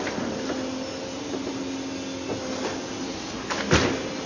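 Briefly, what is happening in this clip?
Volvo EC750EHR high-reach demolition excavator working, its engine and hydraulics giving a steady hum with a whine that shifts a little in pitch.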